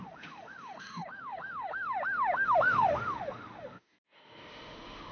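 Police-style siren sound: a fast repeating yelp whose pitch swoops up and falls about three times a second. It grows louder, then cuts off abruptly about three and a half seconds in.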